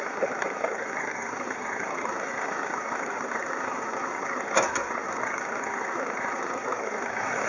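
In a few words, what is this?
forklift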